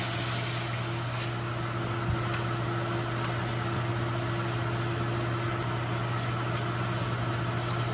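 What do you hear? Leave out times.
Steady low motor hum at one pitch under stovetop cooking in a wok.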